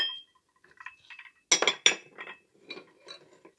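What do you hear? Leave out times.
Metal spoon stirring milk in a bowl: first scattered clinks against the bowl.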